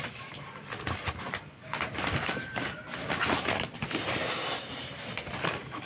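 Folded newspaper rustling and crinkling in the hands as a needle and thread are stitched along its fold, with an irregular run of small crackles and ticks.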